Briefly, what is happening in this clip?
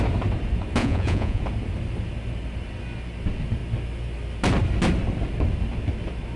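Aerial firework shells bursting in a large display: sharp bangs, some single and some in rapid clusters, over a continuous low rumble.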